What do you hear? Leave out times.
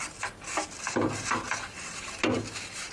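Hand wire brush scrubbed back and forth over rusty underbody steel, a continuous scratchy rasping that stops briefly a few times.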